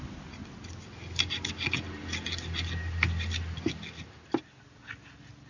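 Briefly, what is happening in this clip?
Pestle crushing and grinding shallots, garlic, turmeric and peppercorns in a cobek (flat Indonesian mortar) for a spice paste.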